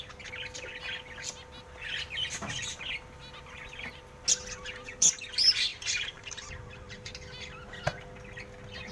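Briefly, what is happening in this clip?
Caged budgerigars chirping and chattering.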